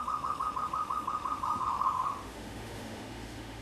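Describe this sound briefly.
Caged decoy zebra dove cooing.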